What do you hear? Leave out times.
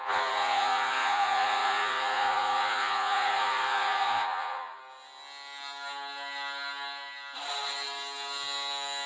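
NHL arena goal horn blowing one long, steady blast.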